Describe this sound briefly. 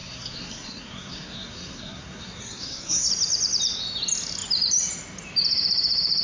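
Songbirds singing, with many short, high, quickly repeated chirps and trills over a faint steady background hiss.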